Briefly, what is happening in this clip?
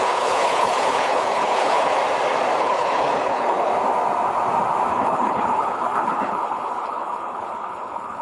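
NSB El 18 electric locomotive and B7 passenger coaches passing at speed.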